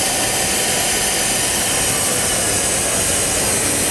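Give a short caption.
Machining centre running: a loud, steady rushing noise with faint high steady whines, unchanged throughout.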